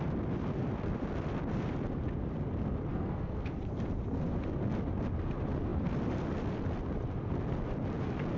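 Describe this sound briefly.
Wind buffeting the handlebar camera's microphone on a fast mountain-bike descent, mixed with the steady rumble of the tyres over dry dirt and stones and scattered small rattles of the bike.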